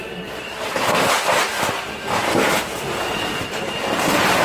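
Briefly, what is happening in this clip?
Plastic bubble wrap crinkling and rustling as it is pulled and unwound from a package by hand, in repeated bursts.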